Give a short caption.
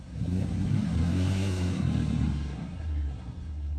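Yamaha Wolverine side-by-side's 1000 cc parallel-twin engine revving and pulling, its pitch rising and falling, in several separate stretches with short lulls between.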